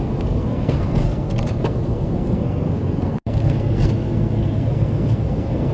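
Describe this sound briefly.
Steady drive-by road noise of a vehicle travelling on a snow-covered highway.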